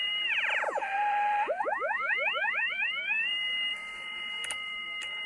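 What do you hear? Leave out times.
Kenwood TS-530S receiving a signal-generator carrier near 7 MHz as a steady whistle with overtones, the beat note of the received carrier.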